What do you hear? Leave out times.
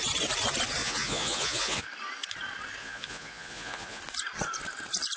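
Woodworking sounds on a wooden board.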